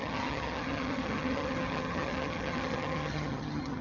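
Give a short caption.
Race car engines at high revs passing on the circuit.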